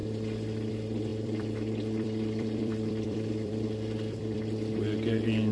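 A steady low electrical hum with several overtones, unchanging throughout.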